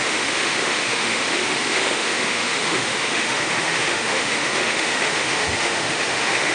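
Steady rush of a shallow stream pouring over rocks.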